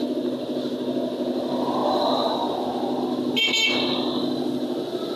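A horn beeping twice in quick succession, two short high-pitched toots about three seconds in, over steady background noise.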